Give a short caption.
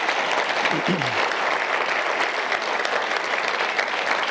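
Audience applauding steadily.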